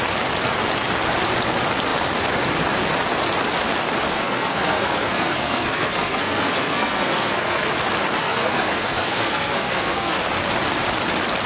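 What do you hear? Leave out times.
Heavy monsoon rain falling hard and steadily, a dense even hiss with no let-up.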